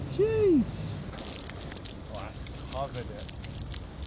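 A short rising-and-falling vocal exclamation, then a run of quick crackling splashes as water is flung from plastic bottles onto a dry stone fountain bed.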